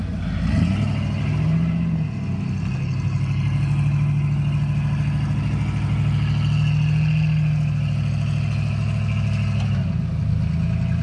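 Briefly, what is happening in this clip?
Off-road rock-racing vehicle's engine revving hard and continuously, its pitch rising and falling with the throttle as it climbs over rocks.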